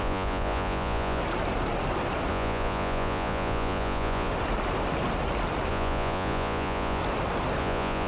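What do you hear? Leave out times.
Shallow river babbling steadily over stones and pebbles, a continuous rush of water through a rocky riffle.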